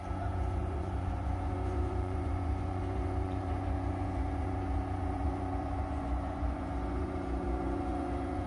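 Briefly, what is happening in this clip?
Diesel engines of crawler excavators running steadily, several engine pitches layered over a low rumble.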